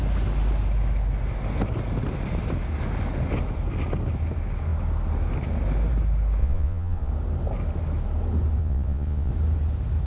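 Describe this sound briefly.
Wind buffeting the microphone over a steady low rumble.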